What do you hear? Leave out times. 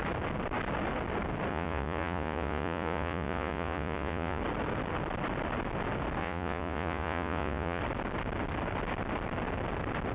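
Loud, steady wind rush on the microphone of a camera mounted on a moving motorcycle, mixed with the ride's vehicle noise, without letup.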